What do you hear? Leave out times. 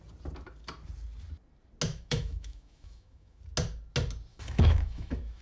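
Torque wrench with a 6 mm Allen bit tightening the split caliper's bolts to 24 Nm: sharp clicks and knocks in clusters of two or three.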